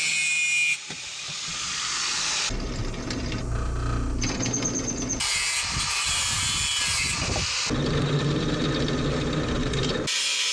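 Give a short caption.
Makita angle grinder cutting and grinding steel, in several short stretches.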